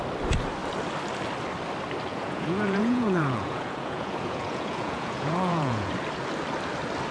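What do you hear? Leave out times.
A rocky mountain creek running steadily over stones.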